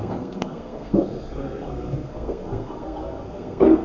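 Background voices and chatter of people at a busy flea market. Two short, louder sounds stand out, one just over a second in and one near the end.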